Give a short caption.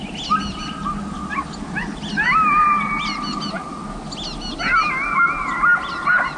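Distant deer hounds baying as they run a deer: long drawn-out bawls.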